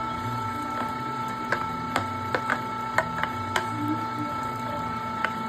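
Electric meat grinder running with a steady whine over a low hum as ground meat is pushed into a freezer bag. About ten sharp clicks are scattered through it.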